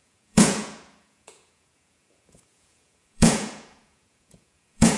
20x12x29 - Tupperware Perc 02
Spoon hitting tupperware container. Sounds like a muted snare
Percussion, Plastic, shplock, Tupperware